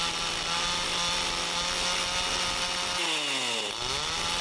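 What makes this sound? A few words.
chainsaw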